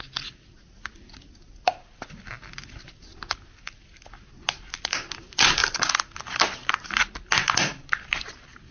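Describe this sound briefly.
Hands peeling the printed wrapper off a plastic surprise egg and crinkling its packaging.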